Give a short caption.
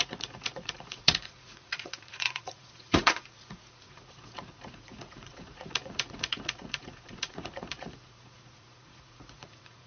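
A spatula stirring titanium dioxide into liquid in a plastic measuring cup: quick, irregular clicks and taps of the spatula against the cup's sides.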